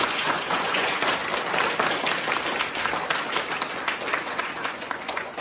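Audience applauding, starting suddenly and beginning to die away near the end.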